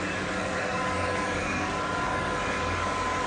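Maho MH 600 milling machine spindle running free at 1250 rpm: a steady hum with a thin, even whine.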